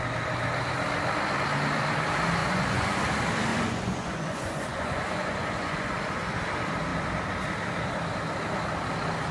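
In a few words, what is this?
truck engine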